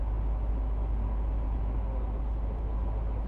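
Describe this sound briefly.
Steady cockpit noise of a Sukhoi Superjet 100 airliner on approach.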